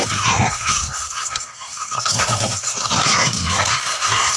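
Several dogs play-fighting, panting, with short dog vocal sounds and scuffling among them.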